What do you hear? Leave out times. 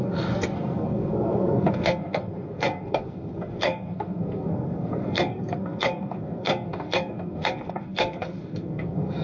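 Sharp clicks and clinks, about twenty of them at irregular spacing, from a small camper-van gas hob being handled: its lid lifted and its metal parts moved and set down. A steady low hum runs underneath.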